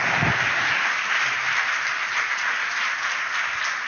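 Audience applauding steadily, with a few low thumps right at the start.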